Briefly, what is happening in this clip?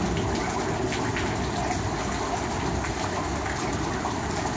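Heavy rain falling into standing water on the ground: a steady hiss of rain with many separate drops splashing.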